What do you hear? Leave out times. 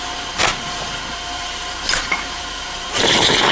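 Noisy, greedy eating: a handful of short, sharp mouth noises.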